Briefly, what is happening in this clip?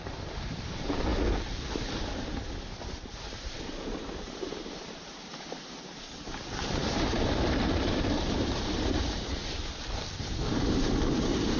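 Wind rushing over an action camera's microphone and edges scraping over packed snow during a fast run down a ski slope.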